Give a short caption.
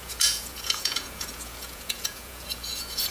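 Scattered small clicks and clinks of a timing chain guide and its plastic wear liner being handled as the liner is pulled off and swapped over.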